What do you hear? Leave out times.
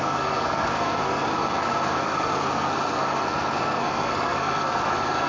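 Husqvarna lawn mower engine running loud and steady, with a constant whine on top and no change in speed.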